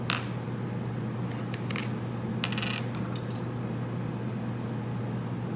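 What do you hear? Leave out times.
Small metal hardware pieces (nuts and bolts) clicking and clinking as they are handled and set down on a wooden table.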